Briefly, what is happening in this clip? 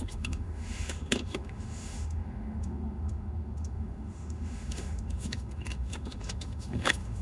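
Scattered small metallic clicks and ticks of a Shimano Deore XT rear derailleur being handled while its jockey wheels are taken off.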